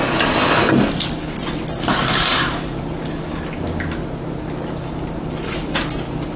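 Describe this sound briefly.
Metal forks clinking and scraping on plastic plates while people eat, in many short irregular clicks and taps.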